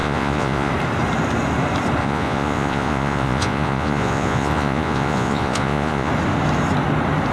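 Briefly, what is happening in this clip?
Steady distant road-traffic noise.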